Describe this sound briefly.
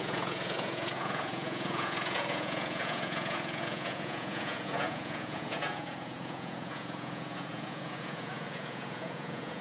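GX2113 drum wood chipper running and chipping branches fed in on its conveyor: a steady machine hum under a dense noise of wood being cut into chips.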